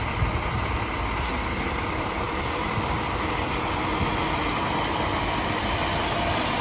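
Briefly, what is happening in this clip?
A fire truck's diesel engine running as the truck pulls out of its garage.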